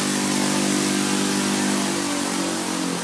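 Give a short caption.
Saito FG-20 single-cylinder four-stroke gasoline engine driving a 15×8 propeller, together with four electric rotors, as a hybrid multirotor hovers: a steady, loud drone whose pitch shifts a little.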